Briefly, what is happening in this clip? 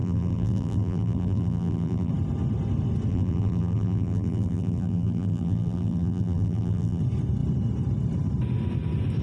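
Cabin noise of an ATR 72 turboprop airliner on approach: a loud, steady deep rumble of the engines and propellers, with a faint steady whine above it.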